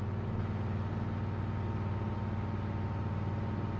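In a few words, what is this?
aircraft engine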